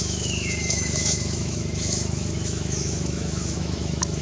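A steady low hum, like an engine running, with a thin whistle that falls in pitch over about a second and a half near the start, and a few faint clicks.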